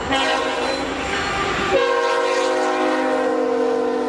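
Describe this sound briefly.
CSX freight locomotive's multi-chime air horn sounding a series of long blasts for a grade crossing as the train approaches.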